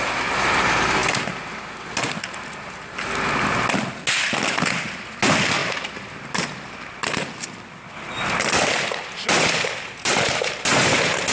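Small-arms gunfire in a firefight: irregular single rifle shots and short strings of shots, some close and some farther off, coming thicker and faster in the last few seconds.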